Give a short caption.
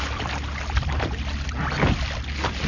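Wind buffeting the microphone and sea water lapping around a fishing kayak, with a steady low rumble and a few light knocks.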